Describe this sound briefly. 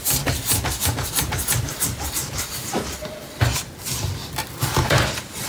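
Irregular clicks, knocks and rubbing as a metal bundt cake tin is handled on the oven tray with a tea towel while the cake comes out of the oven, with a few sharper knocks.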